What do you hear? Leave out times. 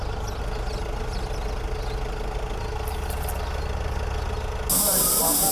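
A low, steady machinery rumble with a faint hum.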